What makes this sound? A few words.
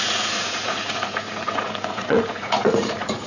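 sizzling milk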